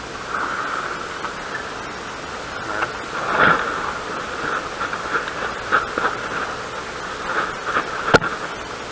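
Light water sloshing over a steady outdoor hiss, broken by two sharp knocks: one about three and a half seconds in and a louder one about eight seconds in, from hands handling the gear close to the microphone.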